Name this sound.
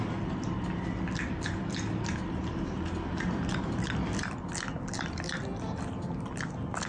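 dog mouth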